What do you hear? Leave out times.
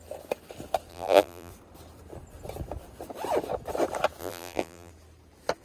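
A black cloth pouch being handled as a round metal lid is slid into it.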